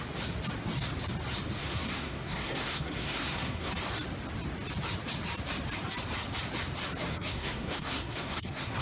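Paintbrush bristles rubbing back and forth on a canvas, working acrylic paint across it: faint, quick swishes, about three a second, growing stronger in the second half.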